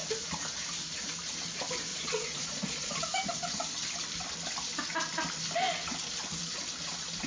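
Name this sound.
faucet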